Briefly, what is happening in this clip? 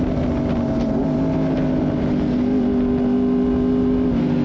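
Yamaha YZF-R1M's crossplane inline-four engine under load on track.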